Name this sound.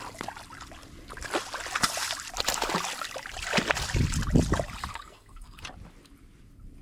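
water splash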